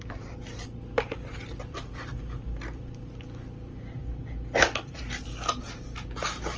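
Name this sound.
paper rustling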